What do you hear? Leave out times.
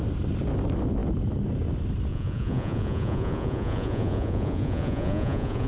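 Enduro dirt bike engine running steadily, heard close from the rider's own on-board camera.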